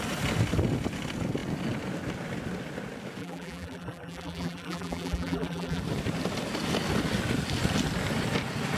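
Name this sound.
wind noise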